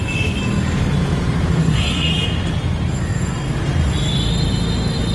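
Steady low rumble of background noise, with two brief high-pitched squeals, about two seconds in and again from about four seconds in.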